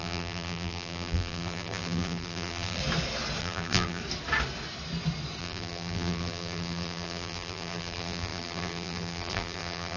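LEGO 6399 monorail train's 9-volt motor running as its gear cog drives along the toothed monorail track: a steady mechanical whirr, with a few sharp clicks about four seconds in and near the end.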